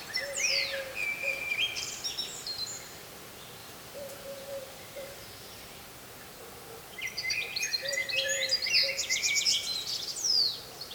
Rue Alphonse Daudet, Villeneuve-sur-Lot, France - Enregistrement sonore extérieur 01
Premier rec effectué en XY à la fenêtre de mon studio micros DM8-C de chez Prodipe (dsl) XLR Didier Borloz convertisseur UAD Apollo 8 Daw Cubase 10 pro . Pas de traitement gain d'entrée +42Db . Eléments sonores entendus essentiellement des oiseaux quelques véhicules et des sons de voisinage.